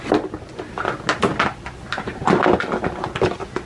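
A cardboard makeup gift box being opened and its insert tray handled: irregular light taps, scrapes and rustles of card.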